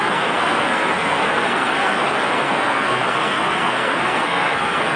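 A steady rushing noise, even and unbroken, with no separate sounds standing out.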